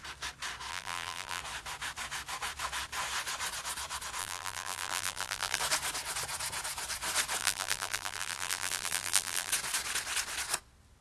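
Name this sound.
sanding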